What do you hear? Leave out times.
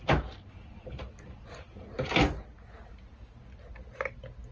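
Wooden fold-down cabinet panel on a gas-spring strut being handled: a quick run of wooden knocks and rattles.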